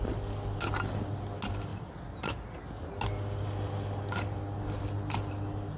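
Hand hoe chopping into damp soil, one sharp strike about every second, nine strokes in all. Faint bird chirps and a low steady hum sit underneath.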